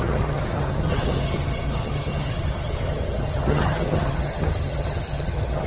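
SEPTA Broad Street Line subway train running along the track, heard from inside the car: a steady low rumble, with a thin high-pitched wheel squeal that starts about a second in and stops near the end.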